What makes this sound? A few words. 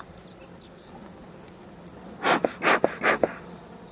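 hive tool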